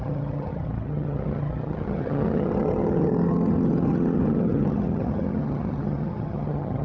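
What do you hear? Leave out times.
Slow-moving street traffic heard from a motor scooter: a steady low rumble of engines and road.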